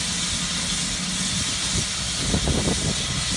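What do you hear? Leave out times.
Osgood steam shovel working, its steam engines hissing steadily as the dipper digs and is hoisted.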